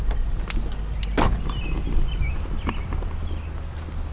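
Scattered footsteps and knocks from a handheld phone being carried while walking, with one louder knock about a second in. A few faint bird chirps are heard just after it.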